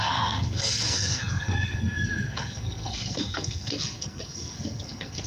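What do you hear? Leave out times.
A person eating egg cracklets.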